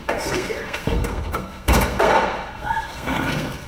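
Handling noises as a circuit card is pulled from its slot in a traffic signal cabinet: scattered clicks and rustling of paper, with one sharp clack a little over two seconds in.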